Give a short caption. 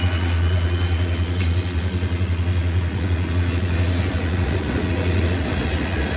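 Union Pacific diesel locomotive's air horn sounding long blasts for a grade crossing.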